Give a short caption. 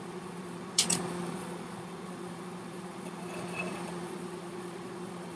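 A new Sharp TV's set itself clicking, not its speakers.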